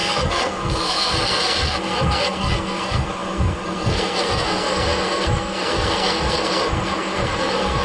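Vintage Rockwell Delta wood lathe running while a quarter-inch parting tool cuts into a spinning Chakte Viga spindle, sizing its end to 5/8 inch. A steady scraping hiss of the cut sits over the lathe's motor hum and a regular low throb several times a second.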